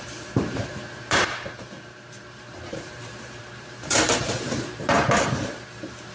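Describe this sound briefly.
Cloth and pattern pieces rustling as they are handled on a wooden worktable, with a few short metallic clinks and knocks of scissors and metal rulers against the table.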